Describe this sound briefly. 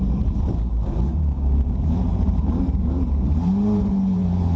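Sport compact dirt-track race car's engine heard from inside the cockpit, loud and continuous. Its pitch climbs and drops back several times as the car pulls away.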